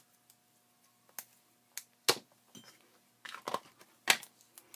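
Red vinyl electrical tape being handled on a workbench: a short rasp of tape pulled from the roll among a string of sharp clicks and knocks. The loudest knocks come a little after two seconds in and just past four seconds.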